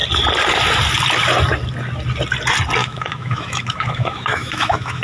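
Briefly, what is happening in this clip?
Shallow water splashing and sloshing around feet and hands on a wet tidal flat, in uneven patches, with scattered small clicks and knocks as shells are gathered by hand.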